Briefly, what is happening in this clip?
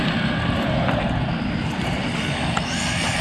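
Two electric RC cars, a Redcat Blackout XTE Pro brushless monster truck and a Team Associated Reflex 14B buggy, running on asphalt. Their motors whine steadily with tyre noise, the pitch rising and falling with the throttle.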